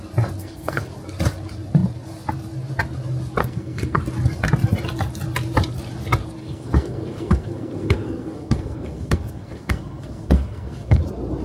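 Footsteps of a person walking at a steady pace along a forest trail, about two sharp steps a second.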